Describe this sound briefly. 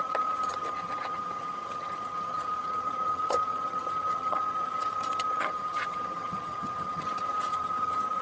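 A steady high-pitched whine with a few light taps as dough is worked around a glass tea cup on a metal baking tray.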